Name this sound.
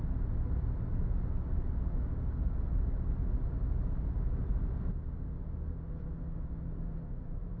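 car horn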